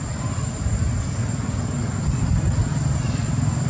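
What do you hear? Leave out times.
An insect calling as one thin, steady high tone, over a low, continuous rumble.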